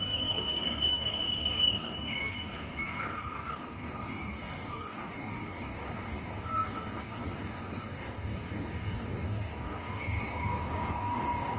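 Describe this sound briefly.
Double-stack intermodal freight train rolling past on a curve, its well cars making a steady rumble of wheels on rail. Wheel flanges squeal against the curved rail.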